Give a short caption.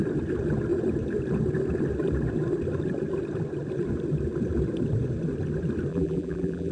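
Steady, muffled underwater noise picked up by a submerged camera: a dense low rumble and rush, without letup, from water moving over the housing and air bubbling from the sea-walkers' air-fed helmets.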